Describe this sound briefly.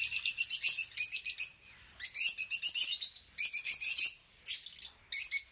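Caged rosy-faced lovebirds chattering.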